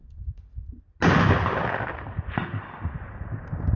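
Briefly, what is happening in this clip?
A single shot from a 300 PRC rifle.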